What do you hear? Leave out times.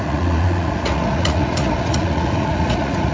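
A steady low hum of kitchen machinery.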